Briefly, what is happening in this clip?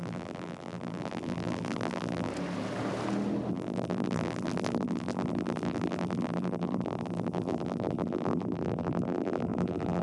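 Several powerboats in turn running at speed on open water, their engines droning steadily, with water rushing and spraying off the hulls and wind on the microphone.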